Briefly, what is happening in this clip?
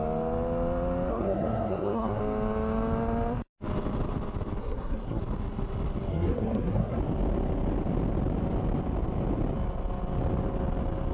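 Motorcycle engine running on the road.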